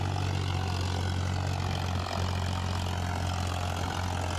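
Tractor engine idling steadily, an even low hum.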